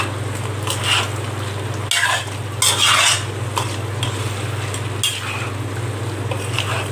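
Mutton pieces being stirred and sautéed on full flame in a kadai with a metal slotted spatula: the spatula scrapes and knocks against the pan several times, loudest about two and a half seconds in. The meat sizzles underneath, and a steady low hum runs throughout.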